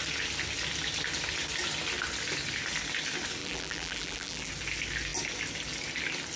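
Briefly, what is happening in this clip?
Chicken lollipops deep-frying in hot oil in a kadhai: a steady crackling sizzle.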